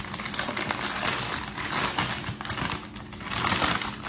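Plastic piping bag crinkling as it is folded and handled, a run of small crackles with brief lulls about one and three seconds in.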